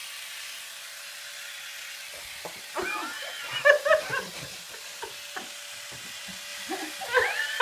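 Corded electric epilator running against chest skin, a steady buzzing whir as its rotating tweezers pluck hair. A man's pained vocal noises break in about a third of the way through and again near the end.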